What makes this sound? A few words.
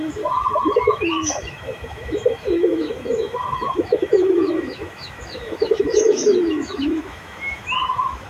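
pigeon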